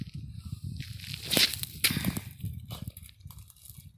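Footsteps crunching on loose gravel, irregular, with a few louder crunches about halfway through.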